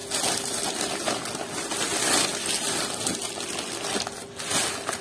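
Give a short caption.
Packaging being crinkled, rustled and torn open by hand: an irregular run of crackling handling noise.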